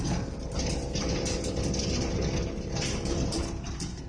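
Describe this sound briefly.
Meat and bone breaking machine running: a steady motor rumble under many irregular cracks and rattles as bone pieces are broken into granules.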